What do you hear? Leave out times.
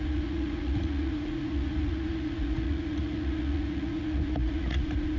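A steady low hum on an open microphone, with low rumble and scattered faint clicks.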